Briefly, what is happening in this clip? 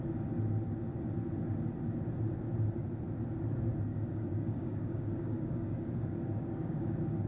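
Steady cabin noise inside a Boeing 777-300ER: the even drone of its GE90-115B turbofan engines and rushing air, with a few faint steady tones above it.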